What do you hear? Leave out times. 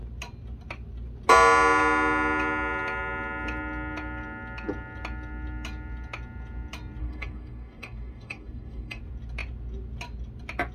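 Alaron 31-day pendulum wall clock ticking steadily.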